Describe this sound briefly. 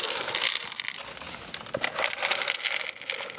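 Dry ice pellets being packed by trowel around a metal propeller shaft: a dense crackle and clatter of pellets, with stretches of squealing as the frozen pellets press against the metal.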